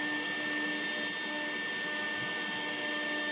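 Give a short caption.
CNC router spindle with a 4 mm Polishcut cutter milling 10 mm polycarbonate sheet: a steady machine whine with high-pitched cutting noise.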